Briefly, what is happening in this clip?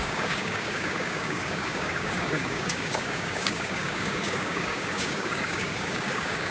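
Water flowing and trickling over rocks in a shallow stream fed by a small waterfall, a steady rush.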